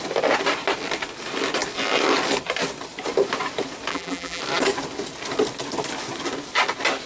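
Inflated balloons rubbing against a slit plastic matrix sheet as they are pulled up through its openings. Irregular plastic ticks and rustles, with a longer rub about two seconds in.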